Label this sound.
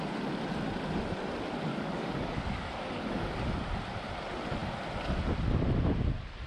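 wind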